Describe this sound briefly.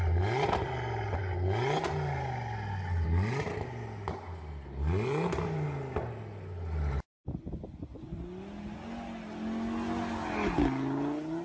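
Audi RS3's turbocharged five-cylinder engine free-revved several times with the exhaust valve open, each blip rising and falling sharply. After a sudden cut, a car engine holds high revs under load.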